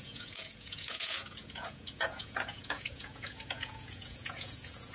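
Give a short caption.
Shrimp crackers frying in hot oil in a metal wok, with chopsticks clicking and scraping against the pan.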